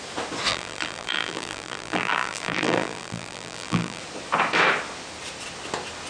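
Small wooden blocks being picked up, set down and knocked into place against a wooden board and a long level: a handful of light wooden knocks and clacks, the loudest about two and a half seconds in and again near four and a half seconds in.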